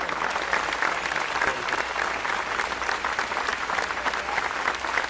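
A large crowd applauding steadily: the dense, even clatter of thousands of hands clapping at once.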